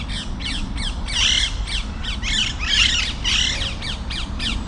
Cologne, Botanischer Garten/Flora, Deutschland - Parrot chat
A flock of free living, green parrots gets together on a tree in the botanical garden having a vivid chat. In the background construction works and traffic noise.
Cologne, Germany, 30 October